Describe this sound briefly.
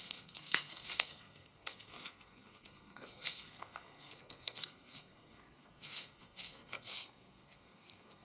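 Hobby knife blade drawn through cardstock along a steel ruler, making light scores and full cuts: a series of short scratchy strokes.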